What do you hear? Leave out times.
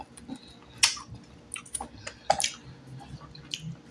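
A person chewing deep-fried turtle meat close to the microphone: irregular, sharp, wet mouth clicks and smacks.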